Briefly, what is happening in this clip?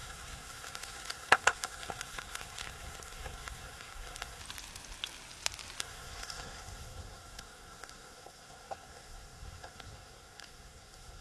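Food sizzling in a frying pan set on campfire embers, stirred with a wooden utensil, with many sharp pops and crackles.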